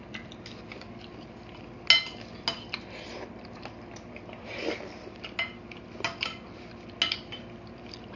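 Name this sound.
spoon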